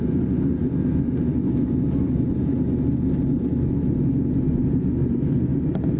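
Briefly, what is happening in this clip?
Steady low rumble inside the cabin of a Boeing 787-8 airliner as it taxis.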